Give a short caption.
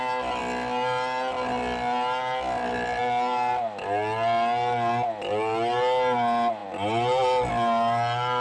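Stihl two-stroke chainsaw running at high revs while ripping a log lengthwise, its pitch dipping and recovering as the chain loads up in the cut.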